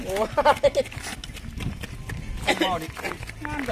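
People talking, with short knocks and scrapes from a hoe working the soil between their words.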